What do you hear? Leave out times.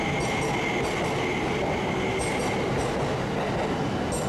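JR East E261 series 'Saphir Odoriko' electric express train pulling out and running past close by.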